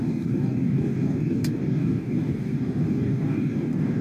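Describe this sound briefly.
Steady low rumble of a jet airliner's engines and airflow, heard from inside the passenger cabin during the final approach to landing.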